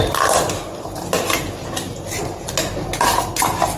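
A spoon scraping ground masala paste out of a grinder jar and knocking against the jar and the rim of a pressure cooker pot: a string of sharp clinks and knocks, several in a row.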